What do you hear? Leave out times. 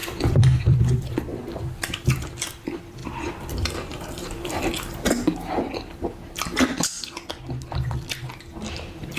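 Close-miked eating by hand: fingers squishing fufu and dragging it through stretchy, slimy ogbono soup, with wet lip smacks and chewing. It comes as a steady stream of short sticky clicks and smacks.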